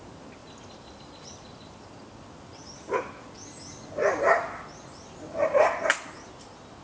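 A dog barking: one short bark about two and a half seconds in, then two longer runs of barks a second or so apart. Small birds chirp high above the barks.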